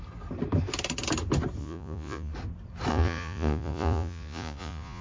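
Ratchet wrench with a hex bit tightening a steel oil drain plug firmly into the oil pan. There is a quick run of ratchet clicks about a second in, then a few knocks of the tool.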